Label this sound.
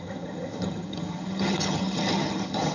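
spoon and pan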